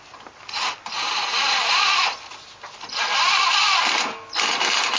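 Cordless impact driver hammering bolts into the condenser fan shroud, in three bursts of a second or so each, with rapid rattling blows.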